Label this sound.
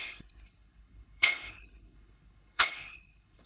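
saucepan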